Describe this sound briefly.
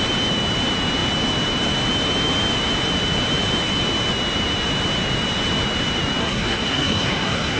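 Parrot Disco drone's electric motor and rear pusher propeller running at low cruise throttle in flight, a steady high whine over a constant rush of wind past the airframe and microphone.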